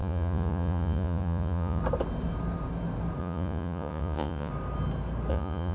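Vehicle reversing alarm beeping at an even pace, about one and a half beeps a second, over a low steady rumble, with a few sharp clicks.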